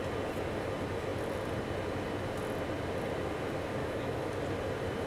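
Steady flight-deck noise inside a Boeing 747-400 freighter on approach: a constant rush of air over the cockpit with a low drone beneath it and a faint, steady high whine.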